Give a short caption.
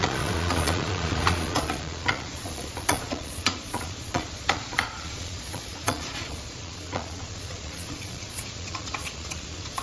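Sliced onions and onion paste sizzling in oil in a nonstick frying pan, stirred with a perforated metal slotted spoon that scrapes and clicks against the pan.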